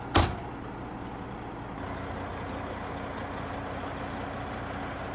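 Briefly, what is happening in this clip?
Diesel engine of a heavy-duty tow truck running steadily.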